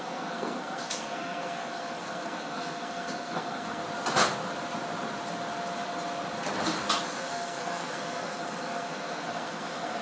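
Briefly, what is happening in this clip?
Steady electrical hum of a standing ex-Keio 3000-series electric train, heard from inside the car, with a constant tone.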